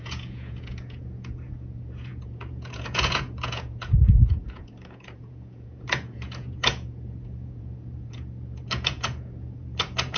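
Sharp metal and plastic clicks and clacks from opening a server's LGA2011-3 CPU socket: the wire retention levers unhooking and the hinged load plate being lifted. The clicks come in small clusters, with a short low thump about three and a half seconds in.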